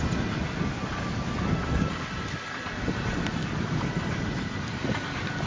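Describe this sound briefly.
A horse's hoofbeats on sand arena footing as it canters.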